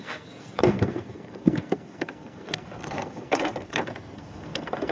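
A string of irregular knocks and clatters, loudest a little over half a second in and again around three and a half seconds in, like hard gear being handled and set down.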